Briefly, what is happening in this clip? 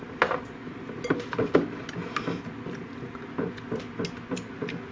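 Whisk beating a liquid mixture of eggs, cream and maple syrup in a bowl, with irregular clicks and taps of the whisk against the bowl's sides.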